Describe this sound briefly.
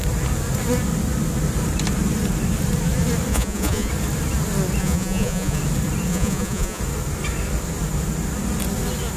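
Honey bees buzzing around the entrance hole of a cardboard swarm trap that a swarm has moved into, a steady low hum that swells and eases. A few brief high chirps sound over it.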